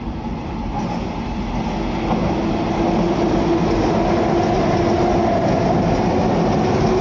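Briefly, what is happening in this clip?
Sotetsu electric commuter train passing through the station at speed without stopping.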